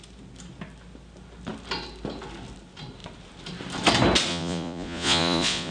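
Steel chain clanking and rattling against a rear axle housing tube as it is yanked hard to pull out a stuck bearing race. The loudest yanks come about three and a half and about five seconds in.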